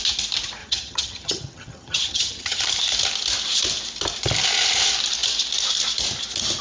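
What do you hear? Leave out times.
Welsh corgi eating dry kibble.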